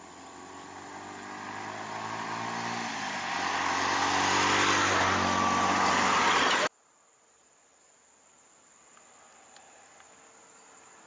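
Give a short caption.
Road vehicles driving past one after another: an engine grows louder and rises in pitch as it approaches.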